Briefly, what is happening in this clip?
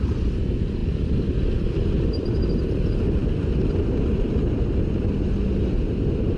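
Wind rumbling over the camera microphone of a moving bicycle: a loud, steady, low rumble.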